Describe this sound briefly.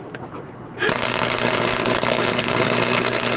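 Wire-feed (MIG) welder arc crackling steadily with a hum under it, in two runs.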